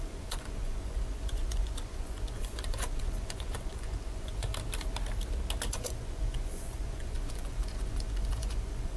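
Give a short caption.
Computer keyboard keys being pressed in scattered single taps and short quick runs, over a steady low hum.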